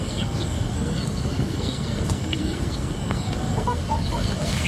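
Chickens clucking in the background, with short high chirps scattered throughout over a steady low background noise; a few lower clucks about three and a half seconds in and a louder falling call near the end.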